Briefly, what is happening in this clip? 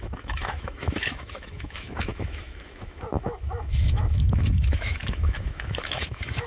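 Dogs sniffing and snuffling at close range, with scattered short clicks and scrapes.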